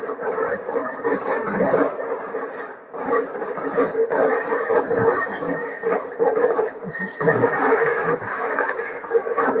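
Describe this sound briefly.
Crowd noise from a Sussex bonfire society street procession, continuous chatter and bustle with a steady hum under it, heard as a recording played back over a video call, so it sounds thin and compressed.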